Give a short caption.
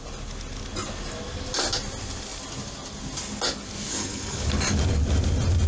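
Tram running on street track.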